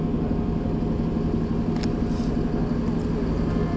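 Steady city traffic rumble, with a vehicle engine running at a constant pitch and a brief click about two seconds in.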